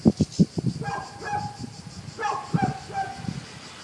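An animal calling in short, repeated, high-pitched yelps, in two bunches about a second apart. A few low thumps from wind or handling on the microphone, the loudest sounds here, come near the start and again just before the calls stop.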